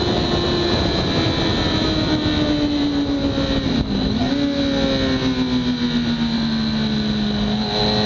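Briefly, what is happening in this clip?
2013 Kawasaki ZX-6R inline-four running through a Hindle full exhaust, heard onboard. The note falls as the bike slows into a corner.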